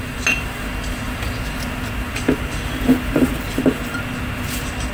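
A paintbrush clinking and knocking against a ceramic mug and plate: one sharp, ringing clink about half a second in, then four soft knocks over the next few seconds, over a steady low hum.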